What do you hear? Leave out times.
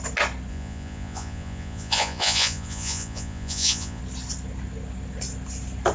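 A glass test tube set down into a plastic test-tube rack with a light click.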